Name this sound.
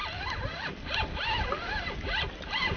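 fishing reel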